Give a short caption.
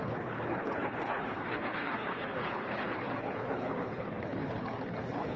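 P-51 Mustang racer Strega taxiing, its Rolls-Royce Merlin V-12 running at low power as a steady hum, with crowd voices and a few high whistles over it.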